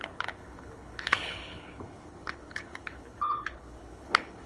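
Plastic clicks and snaps of batteries being fitted into a soundbar remote control and its battery cover being handled, several sharp clicks with the loudest near the end. A short beep sounds just before three and a half seconds in.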